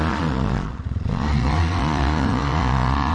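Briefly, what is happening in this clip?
Enduro dirt bike engine revving hard and unevenly as it climbs a steep trail, the throttle blipped on and off.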